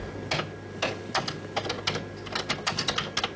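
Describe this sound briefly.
Fast, irregular typing on a computer keyboard, a dense stream of key clicks.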